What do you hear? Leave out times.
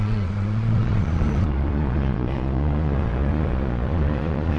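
Hino 500 truck's diesel engine running steadily on the road.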